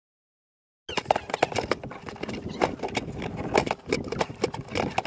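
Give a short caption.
Plastic air filter housing cover being worked loose and lifted by gloved hands.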